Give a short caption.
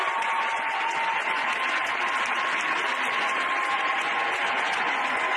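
Audience applauding loudly, with voices calling out over it; the applause breaks out suddenly and holds steady.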